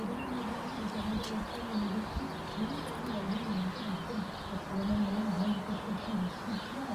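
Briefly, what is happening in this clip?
Pigeons cooing in a low, warbling run, with small birds chirping steadily higher up.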